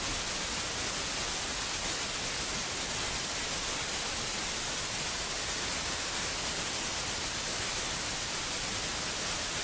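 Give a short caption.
Steady hiss, strongest in the treble, with no other sound: the noise floor of a recording microphone with nobody speaking.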